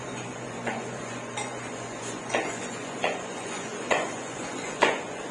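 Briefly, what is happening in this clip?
Dishes and utensils being handled and set down in a kitchen: about eight short, sharp clinks and knocks at irregular intervals, over a steady low hum.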